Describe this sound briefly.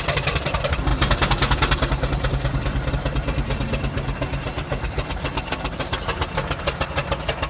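Steam traction engine working under load as it tows a Scammell Junior Constructor ballast tractor, its engine beating at a fast, steady rate.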